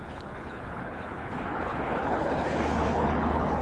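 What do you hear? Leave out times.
A vehicle driving past.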